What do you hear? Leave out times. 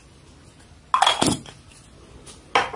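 Hands handling slime and its plastic containers: about a dozen separate short squishes, pops and clicks with quiet gaps between them.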